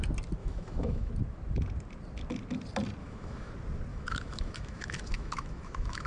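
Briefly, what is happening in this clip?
Wind buffeting the microphone in an uneven low rumble, with scattered clicks and rattles of the rod, reel and line being handled as a hooked redfish is lifted from the water.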